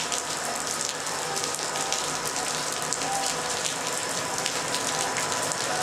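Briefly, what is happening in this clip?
Steady rain with many small drop ticks. Under it, a CSX freight led by EMD GP40-2 diesel locomotives approaches and grows gradually louder, its engines adding steady whining tones.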